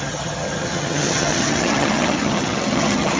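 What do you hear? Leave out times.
JR Freight EF210 electric locomotive approaching and passing at close to 110 km/h.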